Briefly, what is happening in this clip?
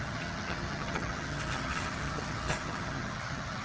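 Diesel engine of an old Komatsu hydraulic excavator running steadily.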